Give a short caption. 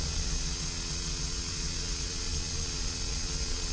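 Steady electrical mains hum with a layer of hiss on a broadcast audio line carrying no programme sound, the dead air of a technical fault in the transmission.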